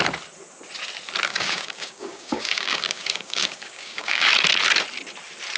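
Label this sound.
footsteps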